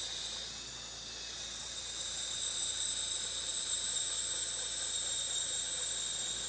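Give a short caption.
Battery-powered surgical drill spinning a bone reamer down over a guide post on the femoral head, cutting the top of the head.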